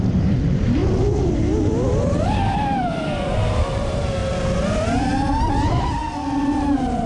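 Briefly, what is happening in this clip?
FPV quadcopter's brushless motors and propellers whining, the pitch rising and falling as the throttle changes, over wind buffeting the onboard camera's microphone.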